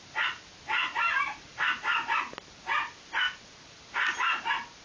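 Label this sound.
dog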